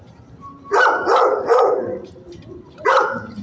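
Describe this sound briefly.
Dog barking in short, loud barks.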